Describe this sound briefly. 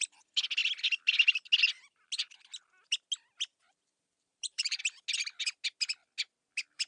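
Mouse squeaking.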